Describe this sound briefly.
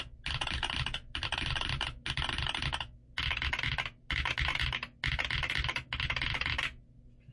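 Typing on an NK87 EE mechanical keyboard with a polycarbonate plate, Kiiboom Taro Cream Milk switches and dye-sub PBT Cherry-profile 9009 keycaps.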